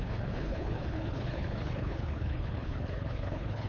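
Motorcycle engine running at low speed with a steady rumble and hiss of wind and wet road on the on-board camera's microphone.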